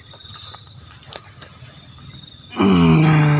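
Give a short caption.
Steady high-pitched drone of insects, with a few light clicks.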